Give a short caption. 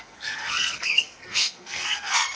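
A group of parrots squawking and chattering, with many short, shrill calls overlapping almost without pause.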